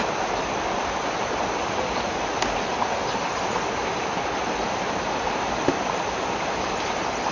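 Heavy rain falling in a steady hiss, with a couple of sharp clicks.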